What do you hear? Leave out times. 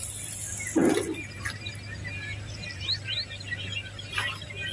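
Small birds chirping over and over.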